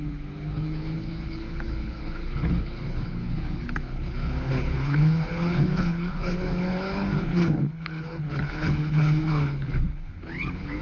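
Suzuki Samurai 4x4's engine revving hard under load while climbing through mud, its pitch rising and falling with the throttle and dropping off briefly twice in the second half.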